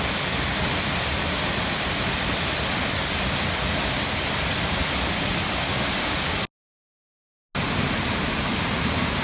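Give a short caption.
Silver Run Falls pouring into its plunge pool: a steady, unbroken rush of falling water.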